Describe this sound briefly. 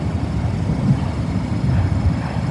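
Freight train of autorack cars rolling past: a steady low rumble of steel wheels on the rails.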